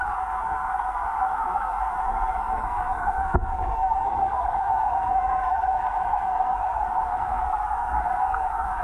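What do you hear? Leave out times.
Steady underwater noise inside a large aquarium tank.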